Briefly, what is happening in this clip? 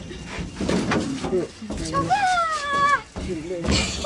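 Several people talking and laughing in a language the transcript does not catch, with occasional knocks as people and baskets settle in the back of a pickup truck.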